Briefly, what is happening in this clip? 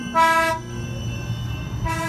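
San Diego Trolley light-rail trains rolling past with a steady low rumble.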